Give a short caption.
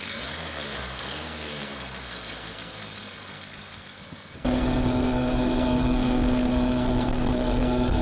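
Simson Duo's small two-stroke engine being started by hand, faltering with short gaps.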